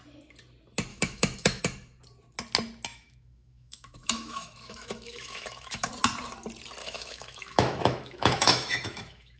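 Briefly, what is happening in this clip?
Kitchen tap run in three short bursts of water.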